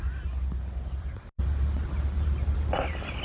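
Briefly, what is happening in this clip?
Open-air field ambience.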